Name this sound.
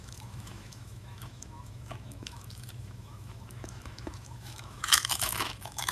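chewing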